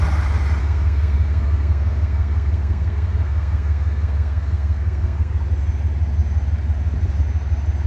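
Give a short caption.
A diesel coach bus runs with a steady low rumble throughout.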